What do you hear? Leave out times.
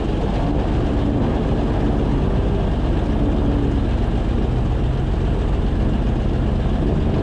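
Airboat engine and propeller running at speed, a loud steady roar whose pitch rises and falls several times as the throttle changes.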